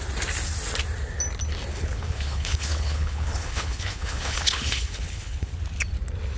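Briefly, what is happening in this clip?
Grass and leafy stems rustling and brushing as a person steps and crouches through a dense meadow.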